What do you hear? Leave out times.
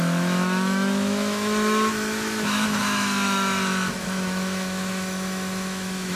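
Engine of a Honda-powered Ariel Atom race car, heard from its open cockpit under hard driving, its pitch rising and falling repeatedly as the revs climb and drop through the corners.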